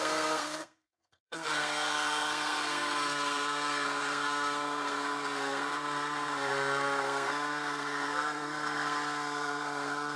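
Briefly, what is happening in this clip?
Hand-held pneumatic tool running steadily under load while cutting out a larger hole around the drain opening in the sheet-metal bottom of a Porsche 911 fuel tank.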